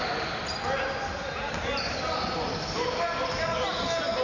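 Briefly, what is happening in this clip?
Basketball game sounds in a large sports hall: a ball bouncing on the hardwood court amid indistinct shouts and chatter from players and spectators.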